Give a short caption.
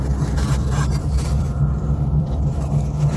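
Handling noise from a hand and camera moving among the engine-bay parts: a few faint clicks over a steady low hum.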